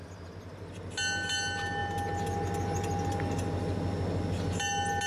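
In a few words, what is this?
train horn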